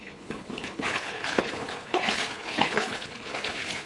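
Rustling and crinkling of plastic snack wrappers and cardboard as a hand rummages inside a snack subscription box, with several sharp crackles.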